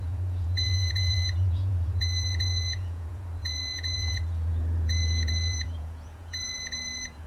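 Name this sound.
jump starter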